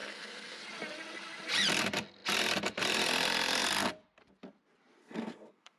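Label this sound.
drill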